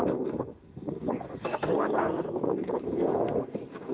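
Wind buffeting the microphone in a loud, uneven rush, with a few light knocks and a brief high tone about two seconds in.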